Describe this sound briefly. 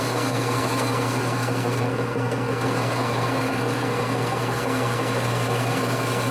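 Metal lathe running under power during a turning cut.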